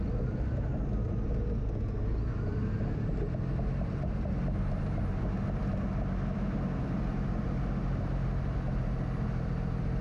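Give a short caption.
Cat D6T LGP bulldozer's six-cylinder diesel engine running steadily under load while the machine pushes dirt with its blade, heard from inside the cab.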